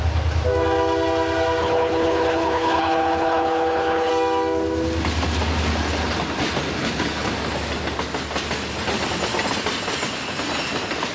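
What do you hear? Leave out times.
CN diesel freight locomotive sounding its horn for a level crossing.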